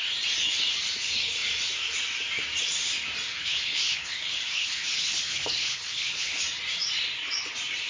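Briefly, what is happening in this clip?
Many budgerigars chattering at once: a dense, steady mass of overlapping chirps.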